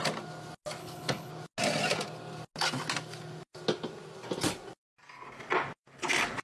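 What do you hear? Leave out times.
Snack pouches and packs being set into clear plastic organizer bins: a run of sharp plastic taps and clicks with rustling of packaging between them, broken by a few brief silent gaps.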